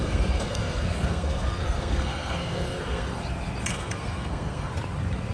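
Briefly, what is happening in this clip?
Pool Blaster Fusion PV10 battery pool vacuum running submerged on the pool floor, heard as a low, muffled hum with water noise.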